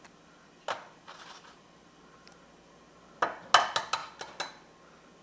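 Eggs being cracked on the rim of a bowl and handled in the kitchen: a sharp tap about a second in, then a quick run of taps and clinks about three and a half to four and a half seconds in.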